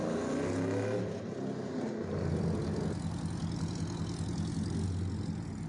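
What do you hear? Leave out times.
2001 Chevrolet Silverado's 5.3L V8 running through long-tube headers, an X-pipe and side-exit dual exhaust, revving up hard several times and settling back to a steady run between revs. The rear tires spin during a burnout, with bursts of tire squeal during the hardest revs.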